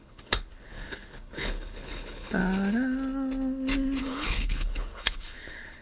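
Utility knife blade slicing through the paper pages of a paperback book, with scattered short clicks and scrapes as it cuts. About halfway through, a person hums one held note for about two seconds.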